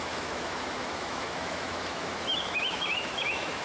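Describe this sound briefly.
Water of a small rocky stream running steadily.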